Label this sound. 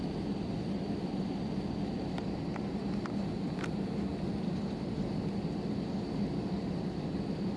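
jet airliner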